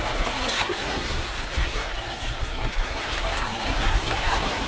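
Shallow water splashing and churning as hands grab for fish in a concrete channel: a dense, steady wash of splashes.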